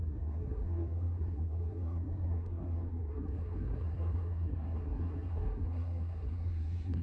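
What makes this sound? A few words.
bicycle riding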